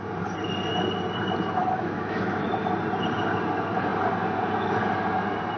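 Steady background noise in a room, with a few faint high whistle-like tones coming and going.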